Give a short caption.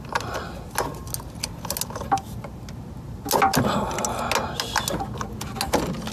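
Irregular metallic clicks and clinks of a socket wrench with a long extension working on the bolts of a car's A/C compressor.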